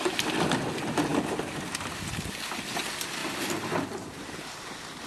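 Dry cattail reeds rustling and crackling as someone moves through them at the marsh edge, a continuous rustling noise.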